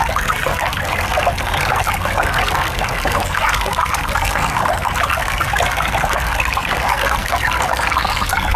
Dans le lit du Sierroz, Aix-les-Bains, France - Sur une pierre
Le débit du Sierroz est actuellement très faible, pas de problème pour se déplacer les pieds dans l'eau avec des sandales de plage. ZoomH4npro posé sur une pierre au milieu de l'eau.
France métropolitaine, France, July 2022